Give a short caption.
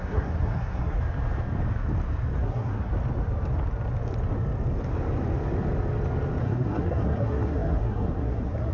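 Vehicle engine running under way with steady road noise.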